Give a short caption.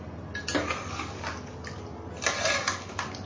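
A spoon stirring a thick curry in a metal pressure cooker, with several short clinks and scrapes against the pot's sides.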